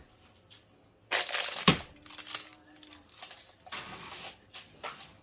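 Oven door and rack clattering as a lidded enameled cast-iron Dutch oven is put back into the oven, with a sharp clunk about one and a half seconds in. There is more clatter around three and a half seconds in.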